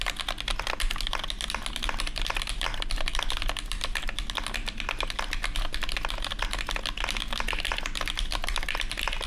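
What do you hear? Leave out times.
Fast, steady touch-typing on an Alice-layout mechanical keyboard with lubed vintage West German Cherry MX Black linear switches, GMK keycaps, a POM half-plate and neoprene dampening in an aluminium case.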